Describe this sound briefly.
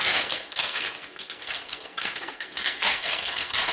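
Plastic wrapper crinkling and crackling in a rapid, irregular run as it is handled and pulled open.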